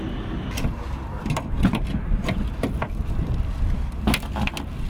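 Irregular metallic knocks and clanks of tools working on a wrecked car's body, about a dozen scattered sharp hits, over a low steady hum.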